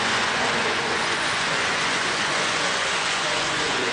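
O-scale three-rail model trains running past, a steady rattle of their wheels on the track.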